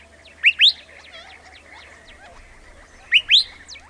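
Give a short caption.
Birds chirping.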